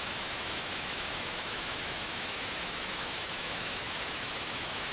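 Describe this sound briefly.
Steady white noise: an even, unchanging hiss, brightest in the high frequencies.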